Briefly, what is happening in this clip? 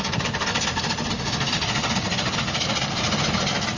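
Steam locomotive hauling a train of coaches past at speed.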